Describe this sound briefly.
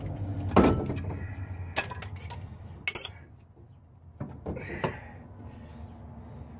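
Steel tools and press parts being handled.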